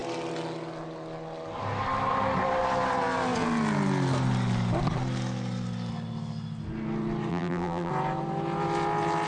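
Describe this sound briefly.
MARC Ford Focus race car's 5.0 litre Coyote V8 running at racing speed, its revs rising and falling through gear changes.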